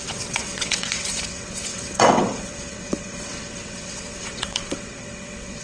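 Close-up handling of glass nail polish bottles and brush on a paper page: light clicks and taps, one sharp knock with a brief ring about two seconds in, then a few faint ticks, over a steady low electrical hum.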